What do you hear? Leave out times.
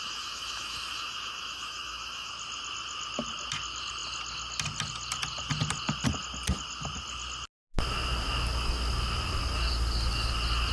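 Steady night-time chorus of insects and frogs, a high pulsing trill.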